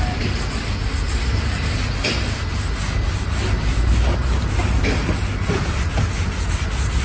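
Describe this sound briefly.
Cloth-wrapped sponge pad rubbing oil stain into the bare face of a Japanese elm slab, a continuous scratchy wiping friction of cloth on wood.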